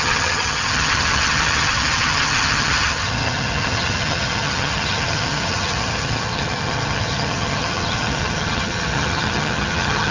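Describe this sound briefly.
The 2005 Freightliner M2 bucket truck's engine running steadily while the Altec AN650-MH boom is worked.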